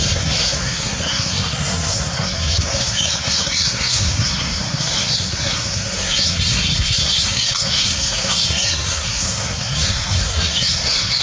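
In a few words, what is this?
birds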